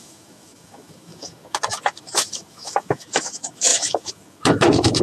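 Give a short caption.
Paper and card-making materials being worked by hand: a stretch of scratchy rubbing and scraping.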